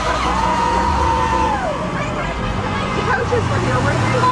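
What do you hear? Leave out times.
A school bus engine runs as the bus drives past, with whooping and shouted cheers.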